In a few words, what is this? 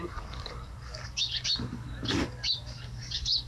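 bird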